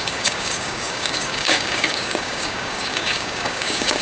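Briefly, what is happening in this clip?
Sheet of printed paper being handled and pressed into shape, with scattered sharp crackles.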